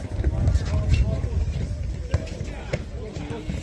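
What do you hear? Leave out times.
Players' voices on an outdoor handball court, with many short knocks and slaps of handballs being caught, thrown and bounced, and gusts of wind on the microphone.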